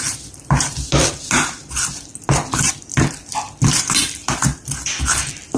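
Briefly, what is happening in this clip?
A metal spoon stirring thick flour batter in a stainless steel bowl, clinking and scraping against the bowl in quick irregular strokes.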